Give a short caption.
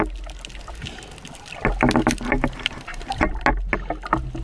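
Water sloshing and bubbling as picked up by a camera just under the surface.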